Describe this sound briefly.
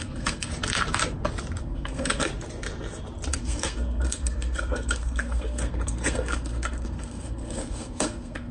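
Cardboard mailing tube being opened by hand: tape tearing, with scattered clicks, scrapes and rustling of cardboard and packaging, and now and then a low rumble of handling.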